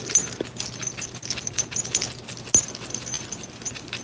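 Small metal dog-collar tags jingling in light, irregular clinks as the dog moves or scratches at its collar.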